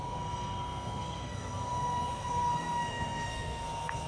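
Micro RC jet's 30 mm electric ducted fan whining overhead: a steady high tone that swells a little midway through, over wind rumble on the microphone.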